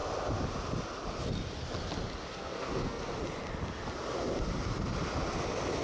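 Sea waves breaking and washing over shoreline rocks, with wind buffeting the microphone. The surf swells louder a few seconds in.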